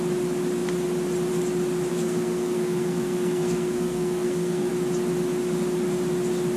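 Steady background hum: one constant tone over a light hiss, with a few faint small clicks.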